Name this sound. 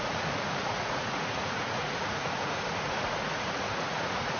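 running water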